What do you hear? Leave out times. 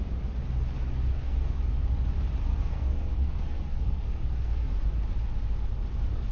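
Steady, loud low rumble with no break.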